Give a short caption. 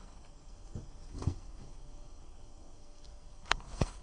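Scattered light taps and clicks over a faint steady hiss, from a Pembroke Welsh corgi moving about on a wooden floor and bumping rubber balloons with its nose.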